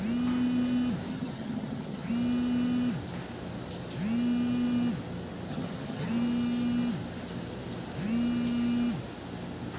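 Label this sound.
machine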